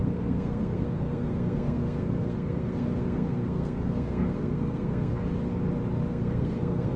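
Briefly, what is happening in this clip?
Front-loading clothes dryer running with a load of laundry tumbling in the drum: a steady low rumble with an even hum. Light taps and clicks come scattered through it.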